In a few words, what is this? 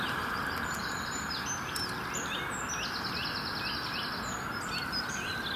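birds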